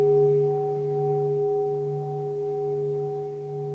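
A struck meditation bell ringing out: a faint, low tone with a few higher overtones, slowly fading.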